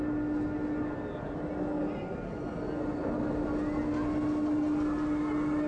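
Spinning amusement ride machinery running with a steady hum, amid crowd noise and voices, getting a little louder in the second half.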